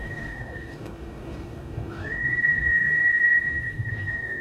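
Long whistled notes, each scooping up into a high held pitch. One note fades out about half a second in. The next slides up about one and a half seconds in, holds for nearly three seconds and sags slightly at the end.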